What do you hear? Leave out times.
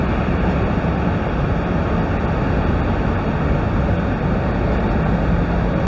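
Steady roar of the Rhine Falls waterfall and the churning water below it, with a tour boat's engine droning faintly underneath.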